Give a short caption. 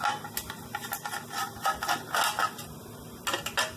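Runs of rapid metallic clicking and scraping as a screwdriver and fingers work a sheet-metal shield cover loose from an LED monitor's circuit board.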